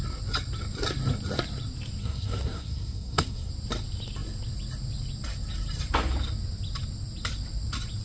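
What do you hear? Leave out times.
Insects, most likely crickets, keeping up a steady high-pitched chirring.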